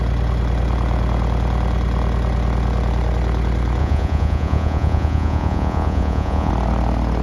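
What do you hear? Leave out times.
Continental IO-520-BB six-cylinder aircraft engine in a 1949 Ryan Navion on its first start after installation.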